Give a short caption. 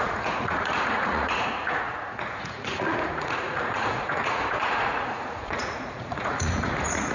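Celluloid or plastic table tennis ball clicking off paddles and the table in rallies, with many short, sharp, irregular knocks.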